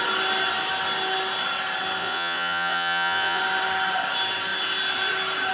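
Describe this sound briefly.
Cordless handheld vacuum cleaner running steadily: a constant motor whine over a rush of air, its pitch holding while it is pushed over carpet and tile floor.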